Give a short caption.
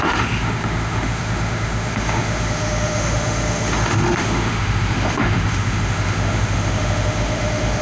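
Boom truck's engine running its hydraulic knuckle-boom crane as the grapple moves.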